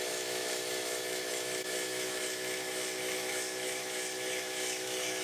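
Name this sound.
impact driver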